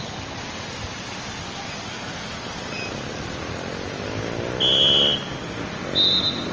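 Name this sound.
vehicle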